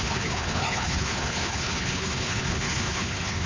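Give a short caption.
Steady rumble of a moving bus heard from inside the cabin: engine and road noise, with faint passenger voices in the background.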